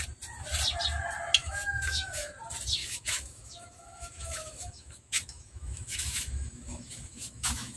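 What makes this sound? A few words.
animal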